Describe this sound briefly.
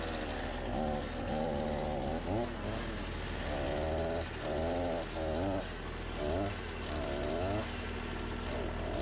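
Mahindra 4010 HST compact tractor's diesel engine running under load while its front loader works, the engine note rising and falling repeatedly as the bucket lifts and dumps a load of slabs.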